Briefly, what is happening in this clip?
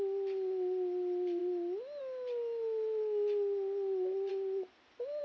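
An animal's long wailing cries, one after another.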